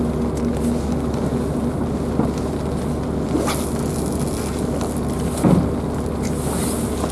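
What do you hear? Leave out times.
Steady low hum of an idling engine in the background, holding a few fixed pitches.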